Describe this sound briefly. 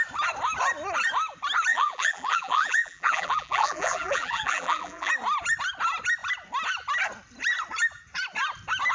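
Several dogs barking and yapping at a cornered tegu lizard, the calls rapid, high-pitched and overlapping without a break.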